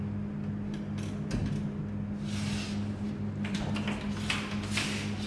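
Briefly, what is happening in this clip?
People handling and passing through a hotel room door: scattered clicks, knocks and rustles over a steady low hum.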